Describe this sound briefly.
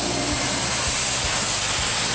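Pet grooming dryer blowing air through its hose onto a wet dog's coat: a steady, loud rush of air with a thin high whine.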